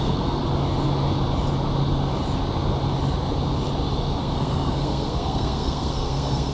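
A steady, low engine drone with an even low rumble under it, holding level throughout.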